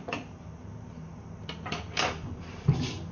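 Kitchen items being handled on a countertop: a handful of short knocks and clinks, with a duller thump about two and a half seconds in.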